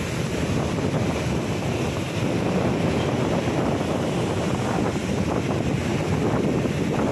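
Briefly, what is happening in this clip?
Rough sea surf churning and breaking, with wind buffeting the microphone: a steady, unbroken rush of noise.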